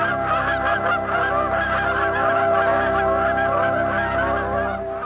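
A flock of geese honking, many calls overlapping, over steady held tones; it all fades out near the end.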